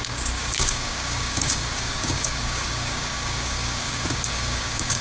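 Scattered sharp clicks from computer mouse and keyboard use, several in the first two seconds and a quick pair near the end, over a steady low hum.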